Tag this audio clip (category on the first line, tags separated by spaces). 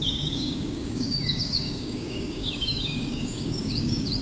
Soundscapes > Nature
Dendrophone field-recording modified-soundscape soundscape alice-holt-forest raspberry-pi artistic-intervention weather-data phenological-recording natural-soundscape sound-installation data-to-sound nature